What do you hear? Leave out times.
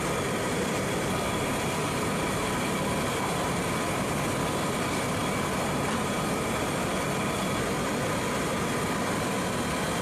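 Chicken pieces deep-frying in large iron woks of oil, a loud steady sizzle mixed with the hiss of the gas burners beneath.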